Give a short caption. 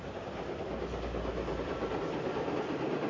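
Steam-hauled train passing.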